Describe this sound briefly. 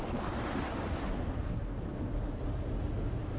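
Strong wind buffeting the microphone over the steady rush of waves along a small sailboat's hull as it sails upwind in rough seas, with a few brief splashes of spray.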